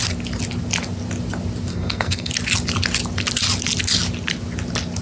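A small dog chewing bits of crunchy rice cake: faint, irregular crunches, with a couple of louder ones about three and a half and four seconds in.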